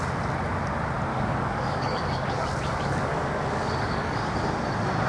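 Steady outdoor background noise with a low rumble, and a few faint high chirps about one and a half seconds in.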